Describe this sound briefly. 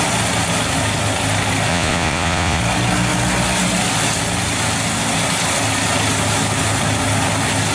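Large crane-fed wood chipper running under load as a whole conifer tree is drawn in and chipped: a dense, steady grinding noise over the chipper's engine hum.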